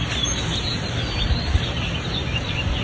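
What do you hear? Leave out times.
Outdoor ambience: small birds chirping in short high calls scattered throughout, over a steady low rumble.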